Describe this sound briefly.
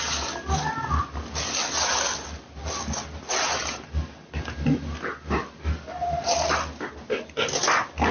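A small knife cutting and scraping the seeds out of a halved ripe papaya, with a plastic bag crinkling, in a run of short, irregular scraping and rustling strokes.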